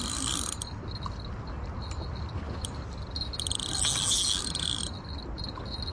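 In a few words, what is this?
fishing reel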